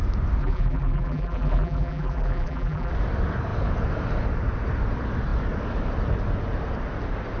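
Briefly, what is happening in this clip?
Wind buffeting the microphone: a steady, fairly loud low rumble that flickers with the gusts, with no voices.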